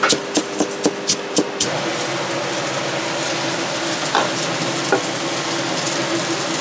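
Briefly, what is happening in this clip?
Ground beef sizzling as it fries in a pan, stirred now and then.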